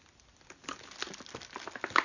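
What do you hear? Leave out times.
Thin plastic ration bag crinkling in the hands as it is handled and opened.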